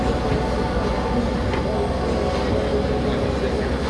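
A vehicle engine idling with a steady, deep rumble.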